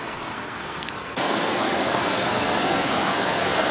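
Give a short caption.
Steady rush of water pouring over a low stepped river weir, an even hiss of falling water.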